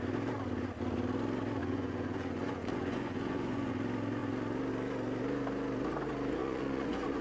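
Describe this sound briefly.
Dual-sport motorcycle engine running steadily under load in first gear, pulling up a steep climb at nearly constant revs.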